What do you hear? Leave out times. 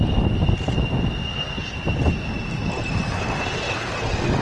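F-4EJ Kai Phantom II's twin J79 turbojets on landing approach: a high engine whine that slowly falls in pitch over a steady jet noise as the fighter passes low toward touchdown.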